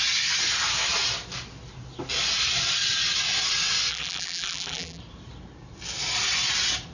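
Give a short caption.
Masking tape and plastic masking film being pulled off a 3M hand-masker roll as it is run along the motorhome's side.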